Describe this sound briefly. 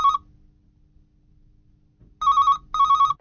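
Telephone ringing with a double ring.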